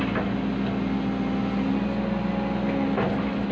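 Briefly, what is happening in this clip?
Komatsu PC120 hydraulic excavator's diesel engine running steadily under working load, heard from inside the cab, its note rising and falling as the hydraulics take load. Scattered clanks and knocks come through as the bucket digs and scrapes the soil.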